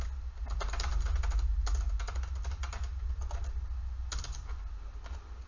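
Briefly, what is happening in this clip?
Typing on a computer keyboard: irregular runs of keystroke clicks over a steady low hum.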